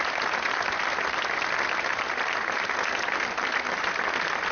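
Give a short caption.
Concert audience applauding: dense clapping breaks out at once and holds steady.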